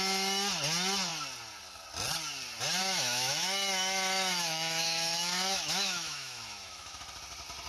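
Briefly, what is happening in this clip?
Ported Husqvarna 95 cc two-stroke chainsaw (395XP) with a 36-inch bar bucking logs at full throttle.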